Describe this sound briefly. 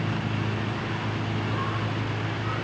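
Steady low engine-like hum, like a motor vehicle running, over a faint background hiss.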